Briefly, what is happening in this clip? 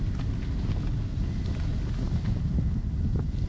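Wind buffeting the microphone of a handlebar-mounted GoPro while riding a bicycle along a gravel path: a steady low rumble, with a few faint ticks.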